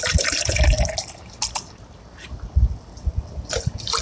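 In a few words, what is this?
pouring liquid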